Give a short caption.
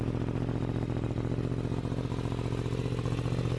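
A Yamaha YZF-R1's crossplane inline-four engine idles steadily through an Akrapovic slip-on exhaust. It is loud and even throughout.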